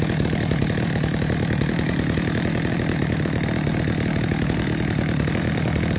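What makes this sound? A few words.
chainsaw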